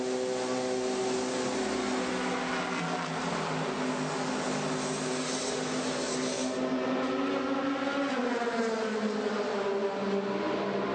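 Racing car engines running on the circuit, their pitch sliding slowly down and up as cars go by, over a steady hiss.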